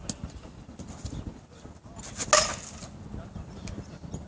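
A softball bat hitting a pitched ball about halfway through: one sharp crack with a short ring after it.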